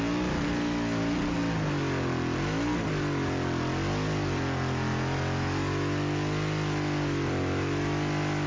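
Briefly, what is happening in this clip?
Car engine held at high revs during a burnout, the revs rising and dipping over and over against the noise of spinning tyres.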